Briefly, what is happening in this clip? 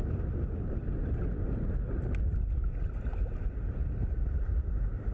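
Wind buffeting the microphone: a loud, steady low rumble, over shallow sea water sloshing around the wader's legs and hands.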